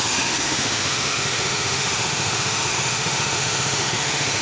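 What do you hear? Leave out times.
Two-stroke chainsaw on a homemade chainsaw mill running steadily.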